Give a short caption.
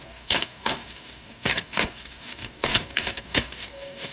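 A tarot deck being shuffled by hand.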